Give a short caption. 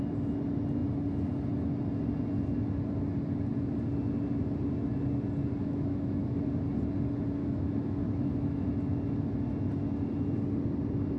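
Steady cabin noise of a jet airliner in cruise, heard from a window seat: an even rush of engine and airflow noise with a constant low hum.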